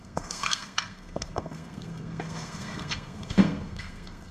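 Hands tossing raw chicken pieces in flour in a stainless steel bowl: soft squishing with irregular knocks of the meat against the metal, the loudest about three and a half seconds in.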